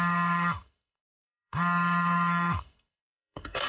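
Telephone ringing tone of a call waiting to be answered: two identical steady tones, each about a second long, a second apart. A short voice comes in near the end.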